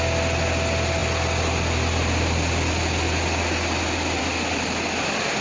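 Steady roar of rushing water from a waterfall, an even hiss-like noise with a deep rumble underneath that drops away just before the end.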